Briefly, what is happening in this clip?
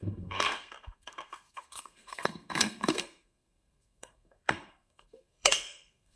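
Handling sounds from decorating slime in a glass tray with small plastic tubes and applicators. Scattered clicks and taps come throughout.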